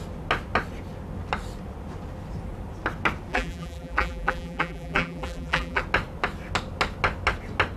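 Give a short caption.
Chalk tapping and clicking against a chalkboard as equations are written.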